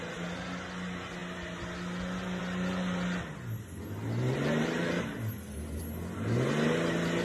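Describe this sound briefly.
Cummins turbo-diesel engine of a Ram pickup pulling under load while towing a camper.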